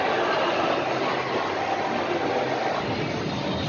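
Steady background noise of a large indoor shopping mall: a continuous hum with a faint murmur of distant voices.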